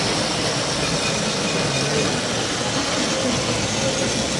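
Steady hall background noise with model trains running on the layout's track, a continuous even whirr without distinct clicks or voices.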